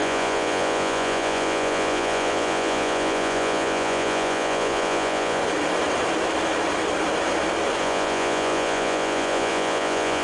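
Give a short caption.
Steady, even hiss with no distinct events.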